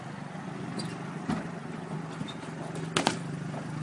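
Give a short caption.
Motor vehicle engine running steadily at idle, with three sharp knocks spread through it.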